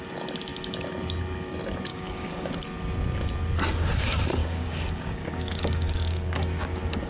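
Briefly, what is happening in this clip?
Sea water lapping against a plastic sit-on-top kayak.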